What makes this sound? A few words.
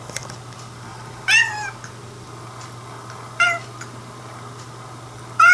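cat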